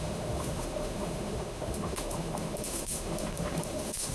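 A pot of thick stew bubbling on the stove, with a steady soft blubbing of bursting bubbles and two sharper, louder pops about three and four seconds in.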